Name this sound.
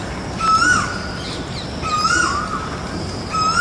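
bird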